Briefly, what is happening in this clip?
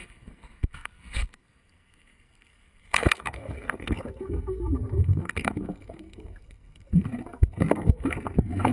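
Water gurgling and sloshing around a camera held just below the sea surface, coming in irregular bursts with sharp clicks and splashes between.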